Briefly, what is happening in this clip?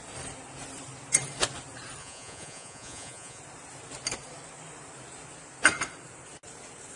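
A metal spoon and glass dishes being handled: a few sharp clicks and clinks.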